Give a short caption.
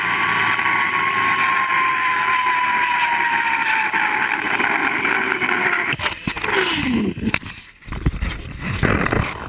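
Zip-line trolley pulleys rolling along the steel cable, under a steady rushing noise.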